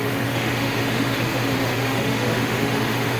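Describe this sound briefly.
Steady hum and hiss of metro-station background noise, typical of ventilation.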